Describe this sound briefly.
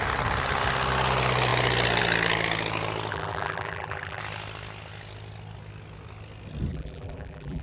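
Light helicopter's rotor and turbine running while it manoeuvres.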